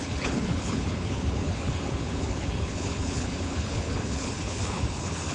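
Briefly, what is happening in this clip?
Diesel engines of hydraulic excavators running steadily at work, with a few faint knocks.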